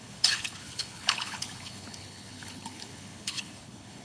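Water splashing and dripping in a metal pot as hands work in it, in a few short separate splashes.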